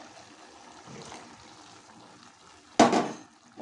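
Milk poured into a steel pan of simmering bottle gourd curry, with a low liquid hiss; about three seconds in, a single loud clank.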